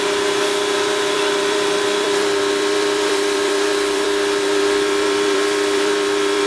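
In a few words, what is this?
pressure washer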